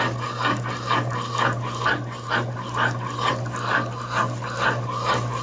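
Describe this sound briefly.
Consul 16 kg top-load washing machine in its spray rinse: water sprays onto the clothes over a steady low hum from the machine.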